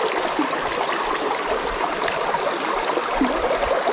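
Small rocky brook running over stones, a steady rush and trickle of water.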